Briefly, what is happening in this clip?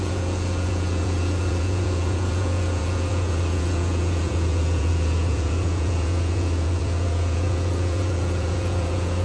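Diesel engine of a Caterpillar D6R XL crawler bulldozer running steadily at work, a loud low hum.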